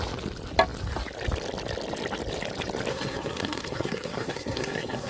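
Beef and tomatoes cooking in their own released juices in a large metal pot, a steady bubbling sizzle, with one sharp clink against the pot about a second in as the tomatoes are mashed.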